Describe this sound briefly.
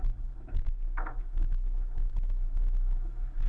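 1999 Subaru Forester driving slowly over a rutted, stony dirt track: a steady low rumble of the car and its tyres on the dirt, broken by frequent knocks and clatter as the wheels drop into ruts and roll over loose stones.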